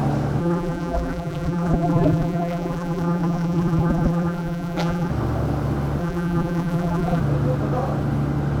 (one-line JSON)
{"title": "Maribor, Pohorje, Bellevue - gondola station", "date": "2011-11-21 14:55:00", "description": "gondola station at work. the cable car at 1000m goes down to maribor", "latitude": "46.52", "longitude": "15.58", "altitude": "1046", "timezone": "Europe/Ljubljana"}